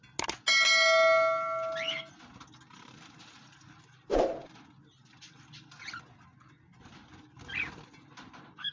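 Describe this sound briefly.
Small aviary birds giving short, scattered chirps and calls, with a few sharp clicks and knocks.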